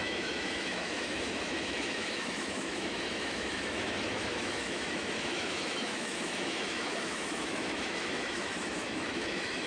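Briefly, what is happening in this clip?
Freight train of open-top hopper cars rolling past at close range: steel wheels running over the rails in a steady, dense rumble, with a thin high squeal held throughout.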